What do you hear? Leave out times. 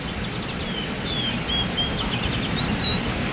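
Outdoor suburban ambience: short bird chirps in two brief runs over a steady background hiss.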